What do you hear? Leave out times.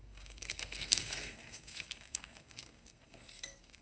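Kitchen knife cutting down through a baked cupcake in its paper case on a wooden chopping board: faint crumbly tearing, paper crinkling and a few light clicks.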